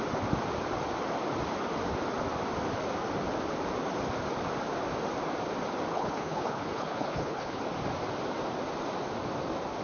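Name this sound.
stream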